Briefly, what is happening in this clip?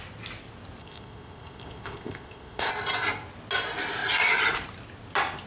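A spoon scraping and knocking against a pan as prawns are stirred into the other ingredients: a few short strokes with quiet gaps between them.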